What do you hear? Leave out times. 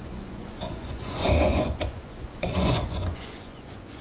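Pencil scratching on paper: a handful of short, faint strokes as an axe head's outline is traced and lines are drawn.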